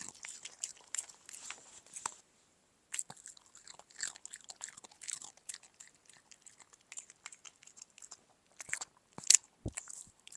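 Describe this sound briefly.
A Shih Tzu's mouth and nose sounds picked up at close range by a clip-on microphone: wet licking and lip-smacking mixed with snorts. They come in irregular runs of quick clicks broken by short pauses.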